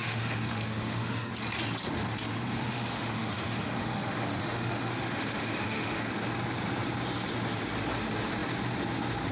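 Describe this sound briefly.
Automated side-loader garbage truck's diesel engine running steadily.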